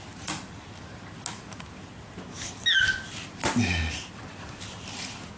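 A baby's short, high squeal of delight about two and a half seconds in, sliding down in pitch, among a few sharp taps and clicks.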